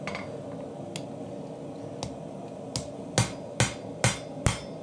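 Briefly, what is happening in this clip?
Hand hammer striking red-hot Damascus steel on an anvil, drawing the metal down toward the heel of an integral knife blank.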